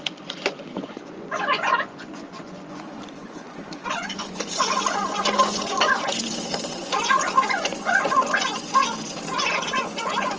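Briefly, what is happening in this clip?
Wet plastic laptop case being scrubbed with a toothbrush in a tub of water, with light splashes and clicks.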